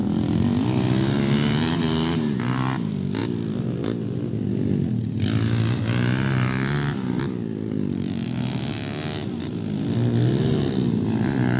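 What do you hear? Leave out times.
Underbone racing motorcycles running hard, their engines repeatedly climbing and dropping in pitch as they rev and shift.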